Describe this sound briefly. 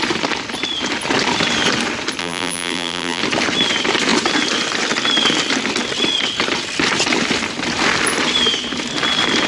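Mountain bike riding a rough trail: a continuous rattle and clatter of tyres over rocks and roots, chain slap and frame knocks, with many sharp knocks.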